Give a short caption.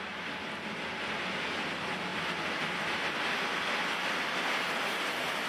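Long intermodal freight train rolling past behind a Class 185 electric locomotive.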